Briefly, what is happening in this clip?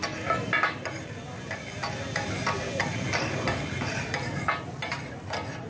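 Two steel spatula blades clattering and ringing against a large iron griddle (tawa) as katakat, chopped mutton offal, is chopped and tossed, over the sizzle of the frying meat.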